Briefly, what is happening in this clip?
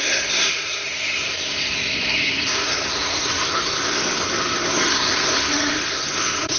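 A table saw runs and rips a narrow wooden strip, the pitch of the blade shifting as the wood feeds through.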